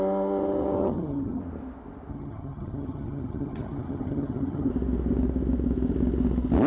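High-performance vehicle engine being revved: the note is held high, then falls away about a second in, settles into a steady run that slowly grows louder, and near the end a sharp, louder blip of the throttle drops back down.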